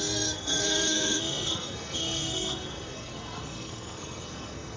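Vehicle horn honking three times: a short toot, a longer blast of about a second, then another short one, over a steady background hiss.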